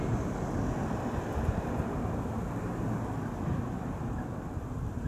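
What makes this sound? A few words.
background noise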